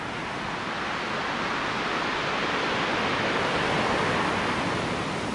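Sea surf: a steady rushing wash of waves that slowly swells to a peak and eases off again.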